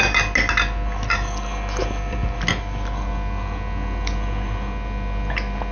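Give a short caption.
Metal spoon and fork scraping and clinking against a plate.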